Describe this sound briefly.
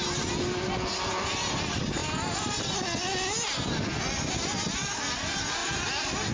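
Several radio-controlled off-road buggies' small engines buzzing and revving as they race.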